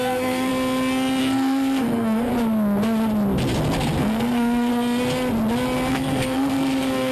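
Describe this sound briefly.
Honda Civic Type R rally car's four-cylinder engine heard from inside the cockpit, running hard at high revs with the pitch held high through long stretches.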